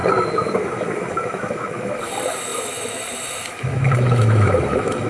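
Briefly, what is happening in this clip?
Scuba diver breathing through a regulator underwater: a short hiss on each inhalation.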